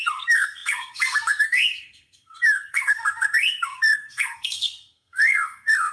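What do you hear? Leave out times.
White-rumped shama (murai batu) singing loudly.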